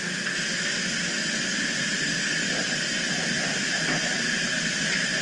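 Compressed air hissing steadily into a hyperbaric chamber as it is pressurised during the descent of a dry dive.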